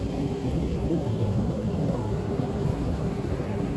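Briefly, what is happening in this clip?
Ocean surf breaking and washing up a sandy beach: a steady rushing wash that swells and ebbs with each set of waves.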